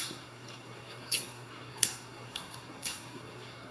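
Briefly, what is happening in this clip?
A person chewing food close to the microphone: faint mouth sounds with scattered small sharp clicks, over a steady low hum.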